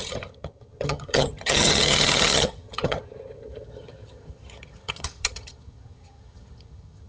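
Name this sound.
impact wrench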